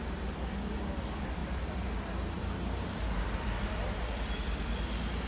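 Vehicle engines and road noise at a checkpoint, with a Volkswagen Transporter police van driving past; a steady low rumble throughout.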